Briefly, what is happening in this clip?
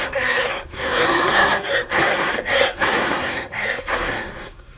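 A person blowing by mouth across wet acrylic pour paint to push it and open up the colours beneath. There is a run of long breathy blows, a short pause.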